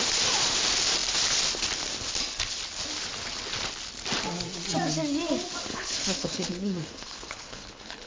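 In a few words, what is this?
plastic bag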